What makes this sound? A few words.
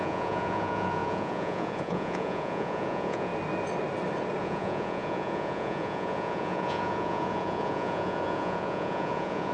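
lathe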